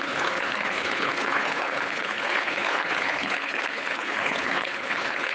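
Theatre audience applauding steadily at the end of an opera performance, many hands clapping in a dense, even patter.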